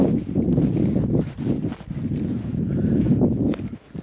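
Footsteps and handling noise as someone walks over dry, stony ground with rough grass: an uneven, low rustling and crunching with a few sharper clicks.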